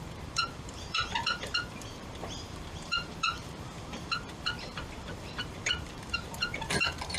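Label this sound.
brake caliper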